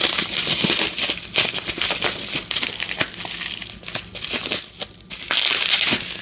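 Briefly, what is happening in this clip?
Plastic bubble wrap being pulled off and handled, crinkling and crackling irregularly with small clicks.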